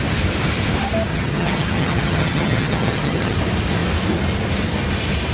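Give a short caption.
Freight train cars, mostly tank cars and boxcars, rolling steadily past at close range: a continuous low rumble of steel wheels on rail.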